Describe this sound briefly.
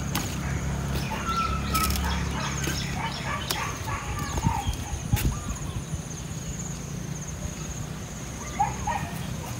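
Garden ambience: birds calling on and off in short chirps.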